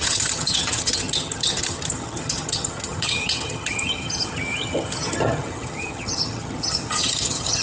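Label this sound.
frying food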